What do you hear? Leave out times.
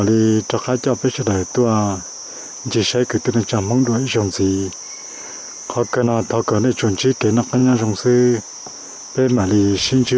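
A steady, high insect chorus, with a man's voice over it in phrases separated by short pauses; the voice is the loudest sound.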